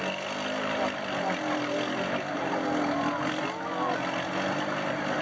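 A lifted ATV's engine running steadily under load while the quad is bogged down in deep mud. Crowd voices are heard over it.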